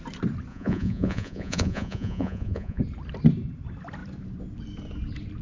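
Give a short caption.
Water lapping and slapping against a small boat's hull, with scattered knocks and clicks.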